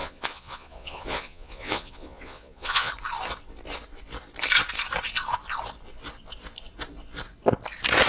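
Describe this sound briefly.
Close-up biting and chewing of a slab of coloured frozen ice: continuous crisp crunching as the ice is ground between the teeth.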